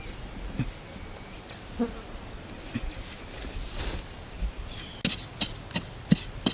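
Insects calling with two steady high tones through the first half or so, over light scuffing of hands in dry soil. From about five seconds in, a run of about eight sharp knocks, a few a second.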